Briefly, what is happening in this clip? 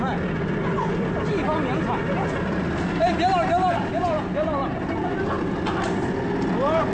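People talking in a busy street market over a steady low mechanical hum.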